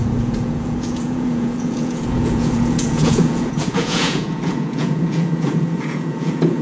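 Sheet metal being slid and shifted across the slats of a homebuilt CNC plasma table, with scraping and light knocks that come thickest around the middle. A steady hum runs through the first half and stops abruptly, and one sharp knock comes near the end.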